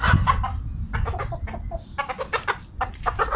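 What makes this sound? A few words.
chicken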